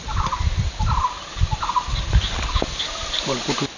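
Domestic fowl calling in the background, a string of short calls about once a second, over low rumbling and a single light clink of a metal ladle against the wok as syrup-soaked sweets are lifted into a bowl.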